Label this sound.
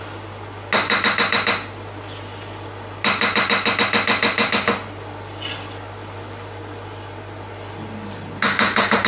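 mixing bowl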